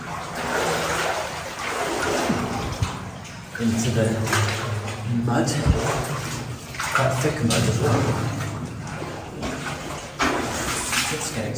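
Footsteps wading through shallow muddy water along a flooded mine passage, a run of irregular splashes and sloshes.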